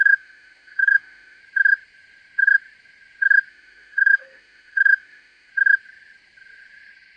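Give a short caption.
Snowy tree cricket stridulating, rubbing its raised forewings together.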